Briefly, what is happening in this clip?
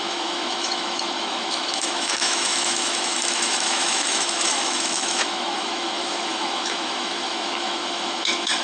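Electric arc welding on steel bars.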